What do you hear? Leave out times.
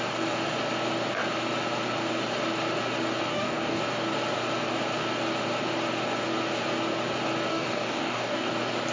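Steady mechanical hum, its low tone pulsing evenly.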